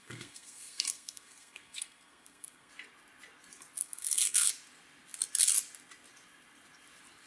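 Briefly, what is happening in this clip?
Corded palm sander running against a wooden board: a steady motor hum.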